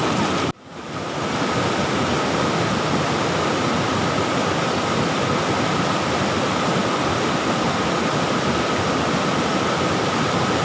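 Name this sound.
river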